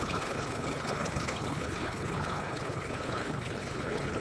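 Small 8 hp Mariner outboard motor running steadily at trolling speed: an even low hum with a faint steady whine above it, quiet for an outboard.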